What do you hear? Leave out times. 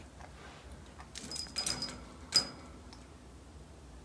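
Birdcage toys and wire clinking and jangling in three short bursts, with brief high metallic rings among the clicks.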